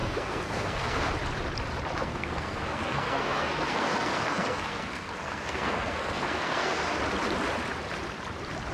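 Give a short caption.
Rain and wind at a jetty.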